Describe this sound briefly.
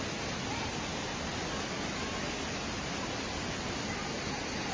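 Waterfall pouring into its plunge pool: a steady, even rush of falling water that does not let up.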